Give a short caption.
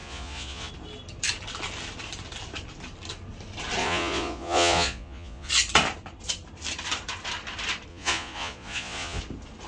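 Clear plastic shrink-wrap film crinkling and rustling in irregular bursts as it is pulled and smoothed over a large glass-fronted picture frame, with a few sharp knocks.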